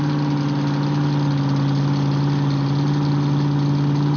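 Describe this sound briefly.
Big-engine lifted mud trucks idling in a line.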